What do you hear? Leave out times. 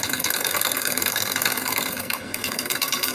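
Wire whisk beating egg yolk and oil in a stainless steel bowl to emulsify it into mayonnaise: a fast, steady, rhythmic rattle of wire against metal.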